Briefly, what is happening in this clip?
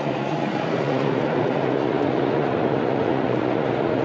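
A hand-cranked forge blower whirs steadily, its pitch drifting with the cranking, until it cuts off abruptly.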